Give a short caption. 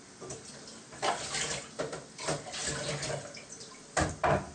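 Water splashing unevenly at a kitchen sink as a utensil is rinsed by hand.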